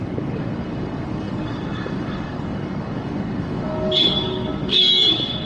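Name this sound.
car horn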